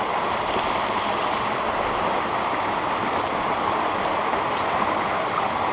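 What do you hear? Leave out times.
Small mountain stream flowing steadily over stones and a little cascade, an even sound of running water.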